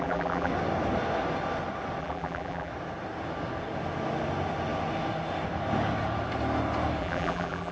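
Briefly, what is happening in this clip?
Renfe series 334 diesel-electric locomotive hauling passenger coaches, its engine a low steady hum as it approaches. Later the train runs slowly through station tracks with a steady high squeal from the wheels as the coaches pass.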